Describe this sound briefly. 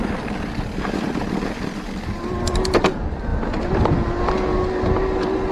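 Specialized Turbo Levo electric mountain bike riding a dirt singletrack. A thin, steady mid-drive motor whine comes and goes over tyre and frame rattle noise.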